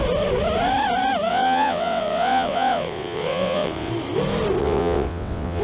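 A 5-inch FPV racing quadcopter's brushless motors whining, the pitch rising and falling quickly with throttle changes as it flies, over rushing wind noise on the onboard camera's microphone.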